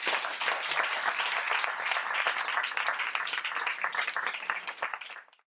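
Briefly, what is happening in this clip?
Audience applauding.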